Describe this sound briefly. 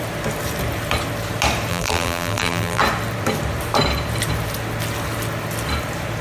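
Wooden spatula stirring and tossing noodles in a non-stick wok.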